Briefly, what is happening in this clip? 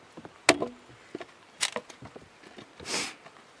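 Small axe chopping and splitting firewood into thin sticks.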